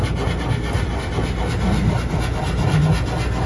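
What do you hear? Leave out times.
A stick of white soft pastel rubbed over watercolor paper in small circular strokes: a steady, fine scratchy rubbing.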